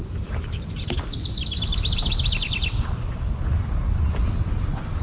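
A songbird's rapid dry trill of short high notes, lasting about a second and a half, with faint footsteps on a forest trail.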